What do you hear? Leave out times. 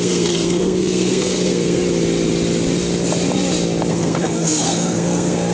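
Small petrol engine running at a steady, unchanging speed, giving a constant buzzing drone.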